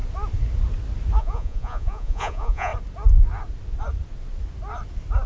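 A team of sled dogs in harness yipping, barking and whining in a quick, irregular string of short high calls, the restless noise of sled dogs impatient to run. A low thump about three seconds in.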